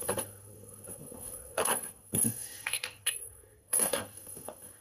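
Steel sockets clinking against the bolt heads of a removed engine mount as a socket size is tried: a few sharp metal clinks, the loudest two about two and four seconds in, each with a brief high ring.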